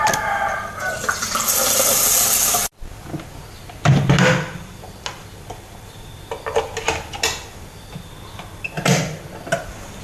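Tap water running into the metal inner pot of an electric rice cooker for about three seconds and stopping abruptly. After that come scattered clunks and clicks of the pot, lid and switch of the rice cooker, the loudest a pair of knocks about four seconds in.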